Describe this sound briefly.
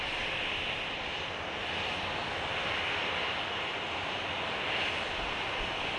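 Boeing 787-8's twin jet engines running at low taxi thrust: a steady, continuous jet noise dominated by a high hiss.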